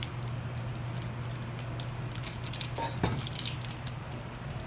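Paper card and plastic wrapping rustling and crackling as they are handled, in quick irregular ticks that thicken about two seconds in, with a single sharper knock about three seconds in. A steady low hum runs underneath.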